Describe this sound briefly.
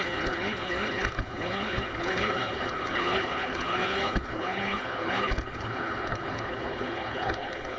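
Small 50cc two-stroke motocross bike engine revving up and down as the throttle is worked over a bumpy dirt track.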